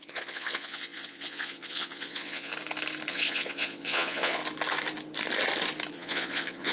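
Plastic wrapping on a trading-card box and its packs crinkling and crackling irregularly as hands work it open, over a faint steady hum.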